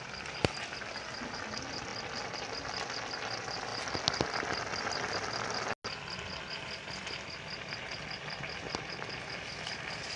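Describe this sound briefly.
A cricket chirping steadily, a high, fast, even pulsing trill.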